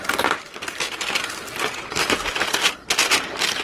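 Cardboard door of a Cadbury Dairy Milk advent calendar being pressed and torn open, with the foil wrapper of the chocolate inside crinkling: irregular crackling broken by a few sharp snaps, the loudest about half a second in.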